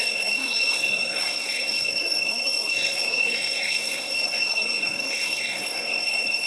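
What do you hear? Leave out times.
Steady high-pitched drone of insects in the trees, holding two even tones.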